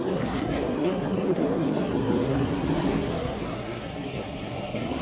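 Surf rushing and foaming as waves wash in, with wind on the microphone, a steady dense rushing that eases slightly near the end.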